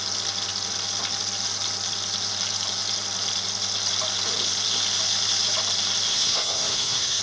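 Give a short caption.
Minced-meat shami kebab patties shallow-frying in hot oil: a steady, loud sizzle with scattered pops and crackles, over a low steady hum.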